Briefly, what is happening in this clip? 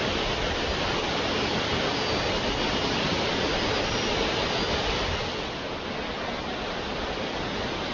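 Stream water rushing steadily over a bare rock slab at the top of a waterfall, where it spills over the cliff edge.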